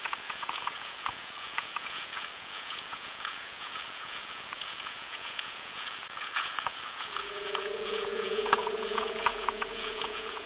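Footsteps crunching through leaf litter and twigs on a forest floor, with many small irregular cracks and rustles. A steady droning tone comes in about two-thirds of the way through.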